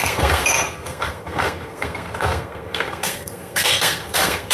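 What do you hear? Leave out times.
Handling noise.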